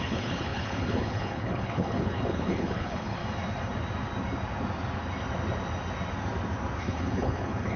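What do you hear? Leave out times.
Amtrak passenger train behind a GE Genesis diesel locomotive pulling slowly into the station: the diesel engine and the rumble of the wheels on the rails.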